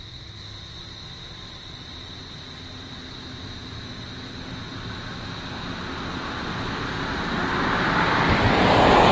南迴公路457K, Shizi Township, Pingtung County - beside the high road
in the morning, bird sound, traffic sound, The woods beside the high road, Chicken roar, The sound of cicadas, Fly sound
Binaural recordings, Sony PCM D100+ Soundman OKM II